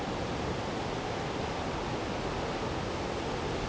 stormy late afternoon, wind blows through trees
the city, the country & me: june 13, 2015
Workum, Netherlands, 13 June, ~18:00